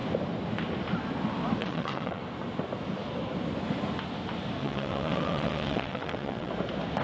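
Fireworks going off in an irregular stream of sharp pops and cracks over a steady, dense rumble of noise.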